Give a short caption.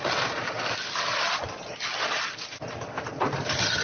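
Household handling noises: rustling and things being picked up and set down on a bed.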